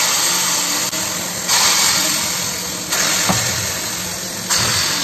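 Banana batter frying in hot refined oil in a kadai: a steady sizzle that flares up three times, about one and a half, three and four and a half seconds in, as fresh spoonfuls of batter hit the oil, each flare dying down slowly.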